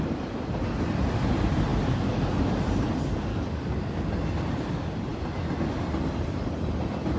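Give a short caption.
Freight train of autorack cars rolling past close by: steel wheels running on the rails in a continuous rumble that swells and eases as the cars go by.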